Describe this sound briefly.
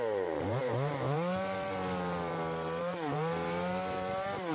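Stihl 044 two-stroke chainsaw cutting into a standing white teak (jati putih) trunk, the engine note wavering under load.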